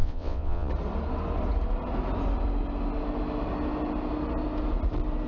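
Front loader's diesel engine running under load, heard from the operator's cab as the machine drives, with a deep steady rumble; a steady higher note joins about one and a half seconds in.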